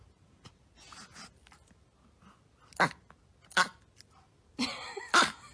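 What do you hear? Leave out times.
Chihuahua giving a few short, sharp vocal sounds.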